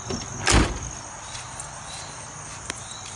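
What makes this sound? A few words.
car door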